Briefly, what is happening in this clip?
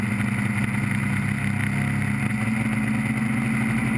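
Tricopter's electric motors and propellers whining, heard close from the camera on the craft.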